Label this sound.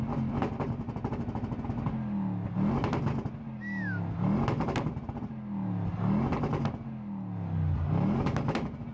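car exhaust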